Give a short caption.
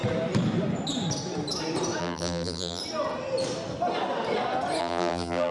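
Basketball being dribbled on a hardwood gym floor during live play, repeated bounces echoing in a large hall, with voices calling out over the game.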